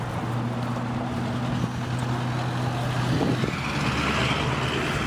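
Road traffic: a car engine idling with a steady low hum, then a passing vehicle whose tyre noise swells over the last few seconds.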